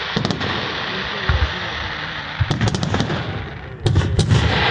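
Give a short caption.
Fireworks display.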